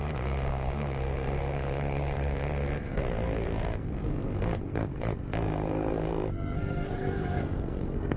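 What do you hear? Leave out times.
Two off-road race buggies driven hard across dirt, heard from the cockpit of the Sierra Echo electric race car.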